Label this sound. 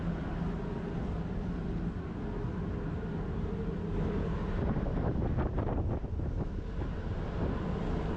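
wind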